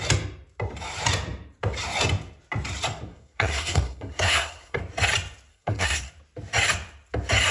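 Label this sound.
hand plane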